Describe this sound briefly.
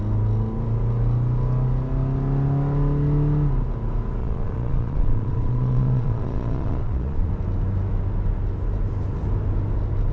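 2023 Toyota Tacoma SR's 2.7-litre four-cylinder engine under hard acceleration, heard from inside the cab.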